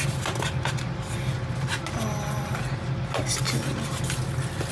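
Cardboard jewellery boxes, pouches and satin ribbon being handled: light rustling and a few sharp taps, over a steady low hum.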